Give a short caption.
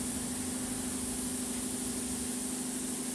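Paint spray gun hissing as air and paint are sprayed, over the steady hum of a running air compressor.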